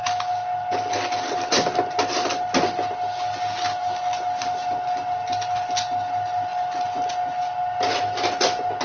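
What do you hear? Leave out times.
Thin clear plastic bag crinkling and crackling in irregular bursts as baked buns are packed into it by hand. A steady high-pitched hum runs underneath.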